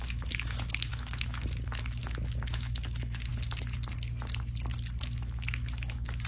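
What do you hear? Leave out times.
Four-week-old French bulldog puppies lapping and smacking at mushy weaning food in a stainless steel pan: a constant patter of small wet clicks.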